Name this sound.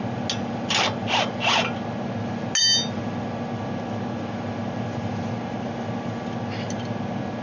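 impact wrench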